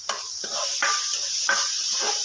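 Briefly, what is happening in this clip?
Garlic, ginger, shallots and spices sizzling in melted margarine in a non-stick wok.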